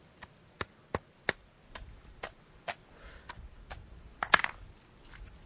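Grilled sea urchins being cracked open: a tool knocks against the hard, spiny shells in a string of sharp taps about twice a second. The loudest knocks come around four and a half seconds in.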